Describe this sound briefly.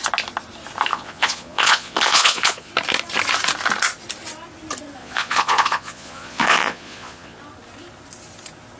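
Clear plastic packs of Canon 240 black and 241 colour ink cartridges being opened by hand.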